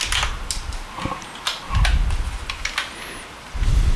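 Computer keyboard being typed on: a quick, faint run of key clicks as numbers are entered, with a couple of dull thumps.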